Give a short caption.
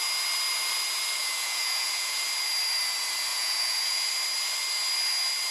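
Black+Decker angle grinder running steadily with a buffing pad pressed against an acrylic panel, polishing it.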